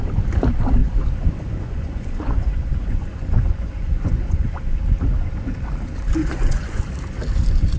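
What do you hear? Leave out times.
Wind rumbling and buffeting the microphone out on open water in a boat, with small knocks and a faint steady hum underneath.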